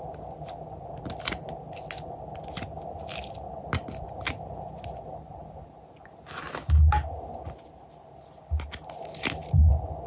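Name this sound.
plastic mould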